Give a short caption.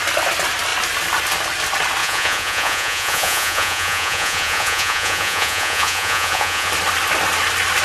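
Frogs deep-frying in hot oil: a steady, dense sizzle.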